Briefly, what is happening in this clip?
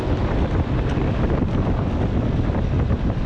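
Steady wind rushing and buffeting over the microphone of a moving bike, a dense low noise with road noise underneath.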